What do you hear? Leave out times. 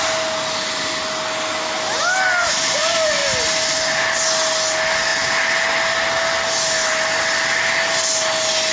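Small electric balloon pump running steadily with a constant whine and hiss of air as it inflates a giant latex balloon.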